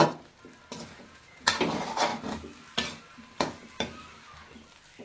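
A metal spoon stirring and scraping cooked rice around a large metal kadai, with sharp, irregular knocks of the spoon against the pan about once a second.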